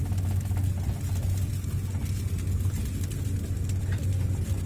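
Steady low rumble of a Eurostar high-speed train running at speed, heard inside the carriage.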